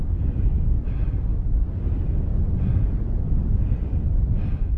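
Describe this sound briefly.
Strong wind buffeting the microphone with a steady low rumble.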